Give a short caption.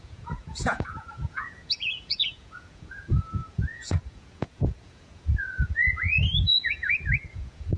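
White-rumped shama singing in varied phrases of whistles, slurred notes and quick trills, with short pauses between them.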